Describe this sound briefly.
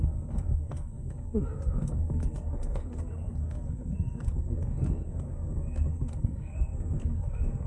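Mountain bike ridden over a rough, uneven dirt path, with wind rumbling on the microphone and the bike rattling and clicking over the bumps.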